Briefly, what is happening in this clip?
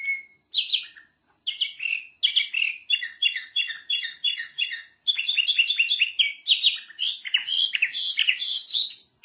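Kutilang emas (black-crested bulbul) singing.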